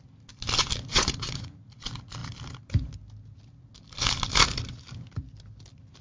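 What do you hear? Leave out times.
Trading card pack wrappers being torn open one after another.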